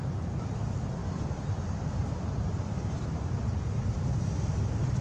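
Steady outdoor background noise: a continuous low rumble with a hiss above it, and no distinct events.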